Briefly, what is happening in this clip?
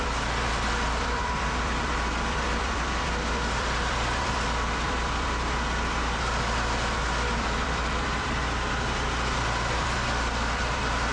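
The Universal U650 tractor's diesel engine runs steadily under load, heard from inside the cab, together with the PTO-driven Zmaj Zemun 223 corn picker working through the rows. It is a loud, constant drone with a faint steady whine above it.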